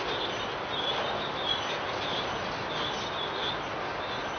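Empty autorack freight cars rolling slowly past: a steady rumble of steel wheels on rail, with a high wheel squeal that comes and goes every half second or so and dies away near the end.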